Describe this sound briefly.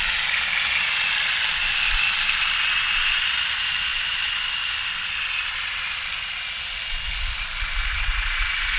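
The electric drive motors and gearbox of a 3D-printed RC screw tank whining steadily as it drives through snow.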